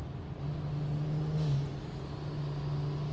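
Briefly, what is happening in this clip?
Kia Stinger GT's twin-turbo V6 pulling hard at highway speed, with road and wind noise heard from inside the cabin.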